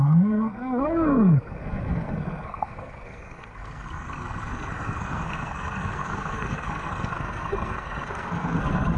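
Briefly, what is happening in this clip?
Underwater recording of a compressor diver breathing out through his regulator, a steady rush and bubbling of exhaled air.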